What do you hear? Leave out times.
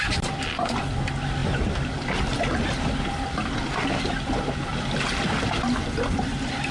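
Boat sounds offshore: water slapping the hull and wind, with a low steady hum and scattered clicks and knocks as a hooked fish is reeled up to the boat.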